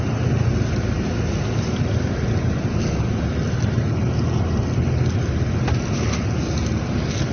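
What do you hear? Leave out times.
Steady engine and road rumble inside a moving road vehicle.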